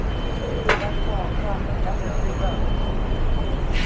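Street traffic at a city intersection: a steady low rumble of passing vehicles, with a sharp knock about a second in and a thin high whine that comes and goes.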